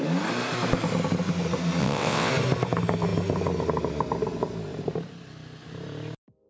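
VW Golf 7.5 GTI Performance with an FSW aftermarket exhaust accelerating past, its turbocharged 2.0-litre four-cylinder rising in pitch, then a rapid string of exhaust crackles as it pulls away. The sound cuts off suddenly near the end.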